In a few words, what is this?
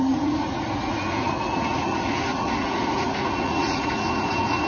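nail drill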